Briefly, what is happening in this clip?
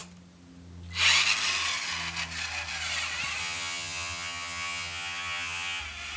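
Small electric gear motors of a four-wheeled hobby robot whining as it drives, the whine wavering up and down in pitch.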